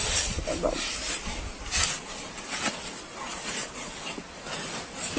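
Metal shovel blade scraping and digging into dry, gravelly soil in repeated strokes, about one a second.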